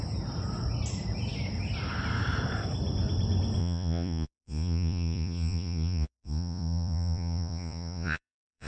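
Outdoor ambience: a steady high-pitched drone of insects over a faint low rumble. The sound cuts out completely three times, each for a moment.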